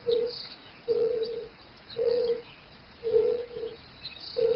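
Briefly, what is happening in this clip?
A chorus of European fire-bellied toads calling from the pond.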